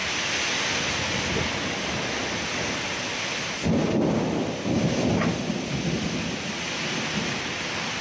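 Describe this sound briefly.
Heavy rain falling steadily in a strong wind, a continuous hiss.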